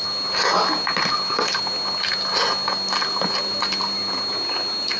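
Close-up open-mouthed chewing and lip-smacking of a mouthful of rice and fried tempeh, a quick run of wet, crunchy clicks that thins out over the last couple of seconds.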